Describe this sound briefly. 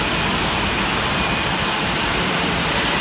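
Steady machinery noise from an overhead crane holding a steel coil over a truck whose engine is running.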